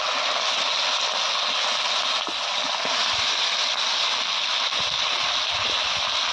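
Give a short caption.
Marinated chicken and onions sizzling in hot oil in a kadai, a steady frying hiss with a few faint clicks.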